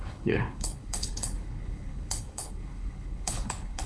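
A few faint, scattered clicks from a computer mouse and keyboard, several coming in quick pairs, as values are edited on the computer.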